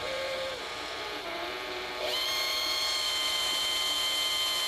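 Cordless drill motor running steadily, spinning a workpiece chucked in it. It starts suddenly, sags slightly in pitch, then speeds up to a louder, higher steady whine a little over two seconds in.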